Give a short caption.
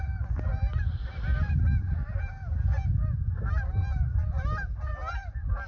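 A large flock of Canada geese, hundreds of birds, honking continuously, with many calls overlapping.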